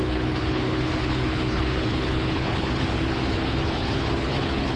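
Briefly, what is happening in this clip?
Can-Am Renegade 1000R ATV's V-twin engine, fitted with dual Two Brothers exhausts, running hard at high revs over 100 km/h, with wind rushing over the microphone.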